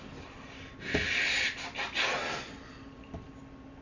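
A man breathing out heavily twice: a loud sigh about half a second in, then a second, shorter breath out, followed by a faint click near the end.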